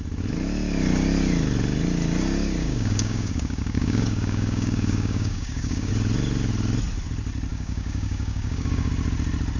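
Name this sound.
motorcycle engine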